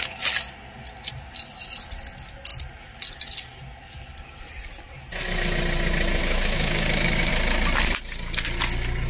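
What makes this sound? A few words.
coins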